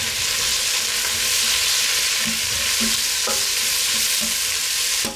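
Cubed potatoes and chopped onion, celery and green pepper sizzling in butter and oil in a stainless steel pot while being stirred in, with a few light knocks of the utensil. The sizzle stops abruptly near the end.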